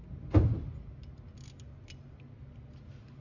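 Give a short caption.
Small metal clicks and clinks from the parts of a mechanical fuel pump being taken apart with pliers.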